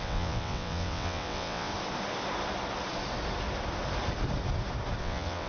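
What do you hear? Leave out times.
Allis-Chalmers Gleaner M2 combine running under load as it harvests soybeans: a steady drone from its engine and threshing works, with wind rumbling on the microphone.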